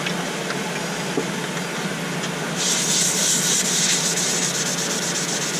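A paper towel rubbing oil finish onto the outside of a turned beech bowl by hand: a soft hissing swish of wiping strokes that starts about two and a half seconds in.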